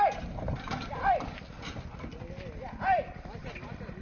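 Hooves of a pair of oxen clopping on a dirt road as they pull a loaded bullock cart, under three short high calls that rise then fall, the loudest sounds, near the start, about a second in and about three seconds in.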